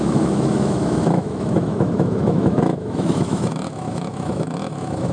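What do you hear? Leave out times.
Several dirt-track racing karts with 5 hp Briggs & Stratton flathead (Raptor) single-cylinder engines running around the oval, their overlapping engine notes rising and falling in pitch as they lap. The sound turns choppier.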